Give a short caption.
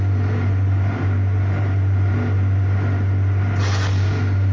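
Pulp-moulding coffee cup tray machine running.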